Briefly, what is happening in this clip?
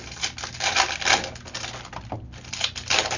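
Foil wrappers of Panini Optic football trading card packs being torn open and crinkled by hand.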